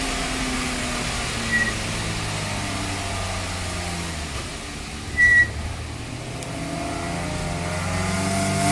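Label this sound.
car engine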